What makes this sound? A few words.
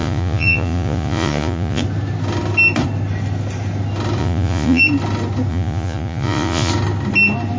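elevator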